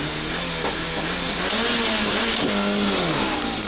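Rally car's engine heard from inside the cabin on a gravel stage, its pitch rising under acceleration and falling away near the end, with a few sharp clicks. A thin high whine wanders up and down in pitch throughout.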